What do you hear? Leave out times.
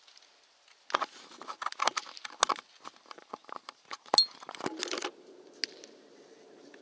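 Irregular sharp pops and clicks of baseballs smacking into leather gloves during a game of catch.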